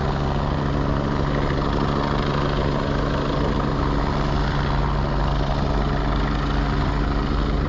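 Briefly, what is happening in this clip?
Steady drone of a large engine: a low hum of several steady tones that never changes, under a rushing hiss.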